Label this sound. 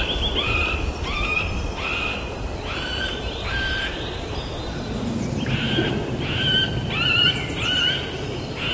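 woodpecker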